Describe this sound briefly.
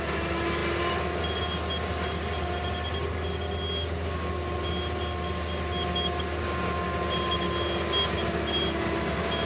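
Case CX160 excavator's diesel engine and hydraulics running steadily under digging load, heard from inside the cab as a constant low hum with several held tones.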